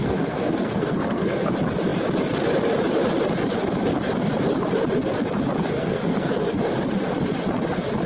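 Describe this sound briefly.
Passenger train carriage running steadily on the rails, an even rumble and rush of wheel and air noise heard at an open window, with no break or change.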